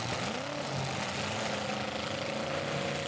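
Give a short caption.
Demolition derby cars' engines revving hard, their pitch rising and falling again and again over a constant din of other running engines.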